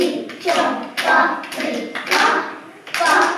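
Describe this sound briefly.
A group of young children clapping their hands together in a steady, quick rhythm while singing a rhyme in time with the claps.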